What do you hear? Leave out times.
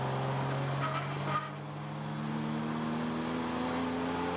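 Race car engine heard from inside the cockpit, loud.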